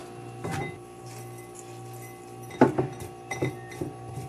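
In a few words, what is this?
tap water, knife chopping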